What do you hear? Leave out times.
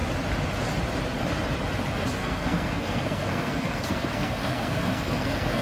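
A steady low rumbling background noise at an even level.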